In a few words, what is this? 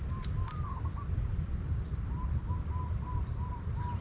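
dove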